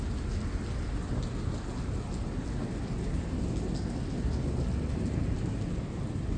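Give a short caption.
Heavy rain pouring onto a paved parking lot: a steady, dense hiss of rain with a low rumble underneath.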